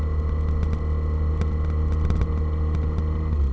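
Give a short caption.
Motorcycle engine accelerating.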